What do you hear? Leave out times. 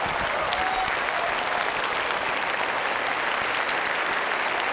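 Large audience applauding steadily.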